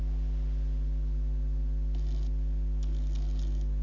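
Steady electrical hum, with faint soft scratching of a makeup brush stroked across the skin of the brow bone, a few short strokes in the second half.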